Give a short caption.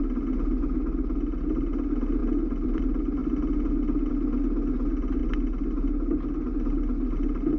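Boat engine running at a steady, even hum.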